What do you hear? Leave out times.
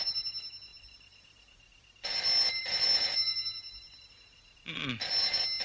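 Telephone ringing.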